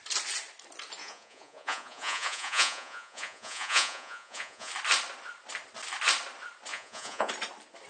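Slow footsteps, about one a second.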